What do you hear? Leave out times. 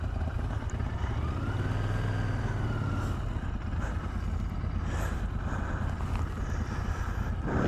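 Motorcycle engine running at low speed as the bike rolls off and rides slowly, picked up by a camera mounted on the handlebars.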